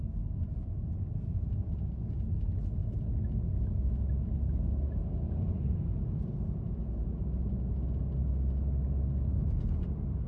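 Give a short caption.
Car driving noise: a quiet low hum while the car waits at the light.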